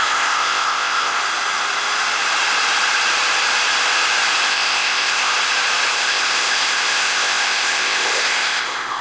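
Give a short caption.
Corded DeWalt electric drill spinning up with a rising whine and drilling through a painted polycarbonate RC truck body, running steadily at high speed.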